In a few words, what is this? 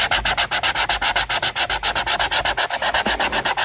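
marker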